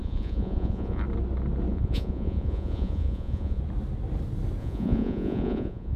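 Honda Civic Si driving, heard from inside the cabin: steady low road and engine rumble with a rough scraping from a tire rubbing against the wheel well, a sign that the new wheel and tire fitment still does not clear.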